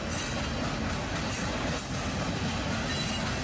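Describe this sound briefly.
Freight locomotive air horn sounding two blasts.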